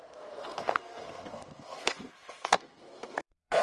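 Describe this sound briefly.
Skateboard wheels rolling over concrete and asphalt, with many sharp clacks of the board striking the ground. It comes as several short clips, and the sound cuts out for a moment between them.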